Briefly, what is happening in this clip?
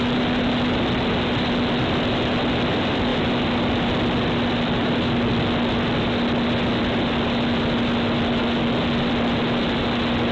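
Parkzone Radian motor glider's electric motor and propeller running under power, picked up by the onboard camera: a loud steady rush with a steady hum, as the plane climbs.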